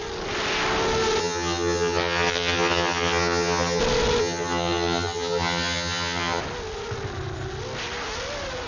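FPV racing quadcopter's brushless motors whining, heard from the camera on board, the pitch wavering up and down with the throttle. A louder rushing noise joins in from about one and a half seconds in for a few seconds.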